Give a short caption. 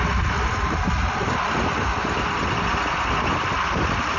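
John Deere 8450 articulated tractor's six-cylinder turbocharged diesel engine running as the tractor drives.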